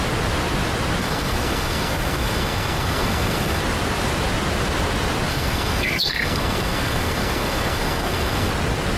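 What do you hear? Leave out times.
Waterfall pouring into a shallow pool, a steady rush of water throughout. A bird calls over it.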